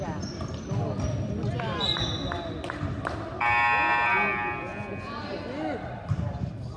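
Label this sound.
buzzer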